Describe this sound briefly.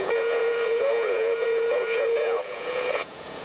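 CB radio chatter: several garbled voices talking over one another.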